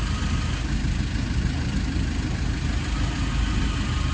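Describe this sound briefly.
DART electric commuter train rolling past over a level crossing: a steady low rumble of wheels on rail.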